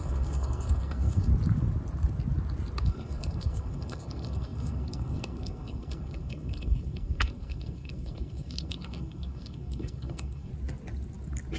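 A tabby cat chewing raw fish: a faint, irregular run of small clicks and crunches as it bites and chews.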